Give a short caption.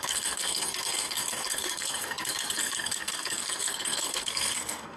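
Bill changer paying out quarters into its steel cup.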